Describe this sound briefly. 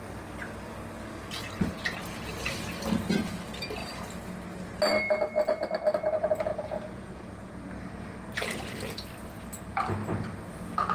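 Clinks and knocks of metal against a stainless steel cooking pot holding water and vegetables, over a low steady hum.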